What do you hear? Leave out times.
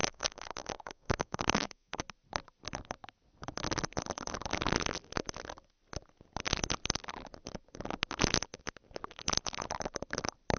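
Silicone-bristled ear pick rubbing and scraping directly inside the capsule openings of a stereo X/Y microphone. It makes close, crackly brushing strokes, one after another, broken by brief pauses.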